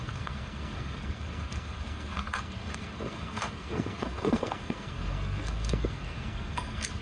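A few sharp clicks and plastic knocks as a Kioritz chainsaw is handled and set back down on a wooden bench, the loudest cluster about midway, over a steady background hiss.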